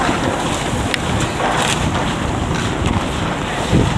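Wind buffeting the camera microphone as a steady low rumble, over the general noise of a busy train platform. A single sharp click or clink sounds a little over a second in.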